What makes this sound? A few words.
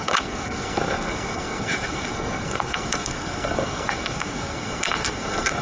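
clicks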